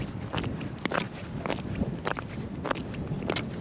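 Footsteps on lake ice, a sharp step about every half second as two people walk across it.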